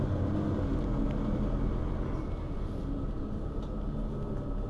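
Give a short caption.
Mercedes-Benz Citaro Facelift city bus's diesel engine idling with the bus standing still, a steady hum.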